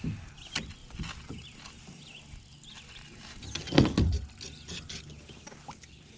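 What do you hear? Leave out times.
Paddleboard being launched and paddled.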